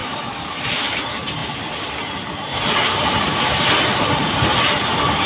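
Enclosed automobile-carrier freight wagons rushing past close by: a steady rumble and clatter of wheels on the rails, growing louder about two and a half seconds in.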